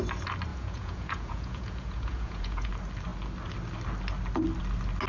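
Butter melting and foaming in a small stainless-steel saucepan, giving faint scattered crackles, with a metal spoon clicking against the pan once near the end as the foam is skimmed off.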